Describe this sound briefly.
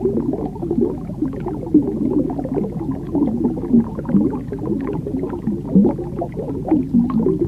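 Water heard through a submerged camera: a muffled, irregular bubbling and gurgling, with frequent small knocks.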